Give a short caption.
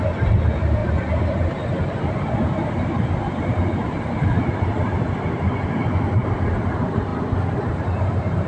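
Steady road and engine noise heard inside a moving car's cabin at highway speed.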